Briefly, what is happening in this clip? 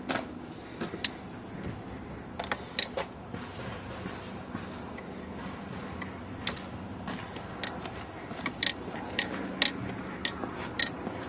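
Irregular sharp clicks and clacks of tie-down strap hardware being worked as the straps are fastened, some in quick runs of several clicks.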